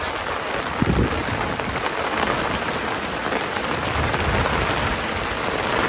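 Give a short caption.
Steady rain hissing down on wet paving and a market-stall canopy overhead, with a few low thumps.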